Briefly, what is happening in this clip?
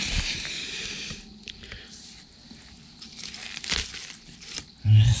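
Dry pine-needle litter and undergrowth rustling and crunching as mushrooms are cut from the ground with a folding knife and handled.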